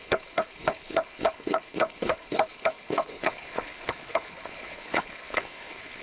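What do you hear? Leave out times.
Chicken pieces frying in butter in a wide pan.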